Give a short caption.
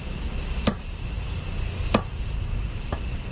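A knife chopping black chicken into small pieces on a wooden log chopping block: about ten sharp, irregular chops. Under them runs a steady low rumble with a faint high whine.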